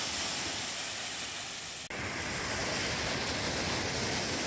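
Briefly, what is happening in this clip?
Sea surf breaking on the shore.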